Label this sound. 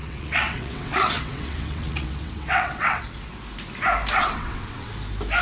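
dog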